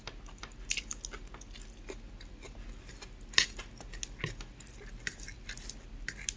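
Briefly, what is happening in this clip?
Close-miked chewing of rice and pork curry, with many small wet mouth clicks scattered throughout.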